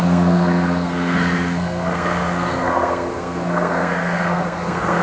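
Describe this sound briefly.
Helicopter flying over: a steady low drone from its engine and rotor that swells and eases a little in loudness.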